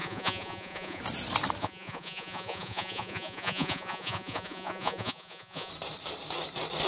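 Puppies suckling and feeding: a dense run of irregular wet smacking and clicking sounds, which cuts off to silence shortly before the end.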